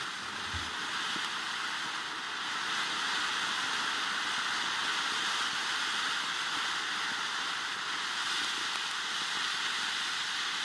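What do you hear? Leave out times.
Ground fireworks fountain spraying sparks with a loud, steady hiss.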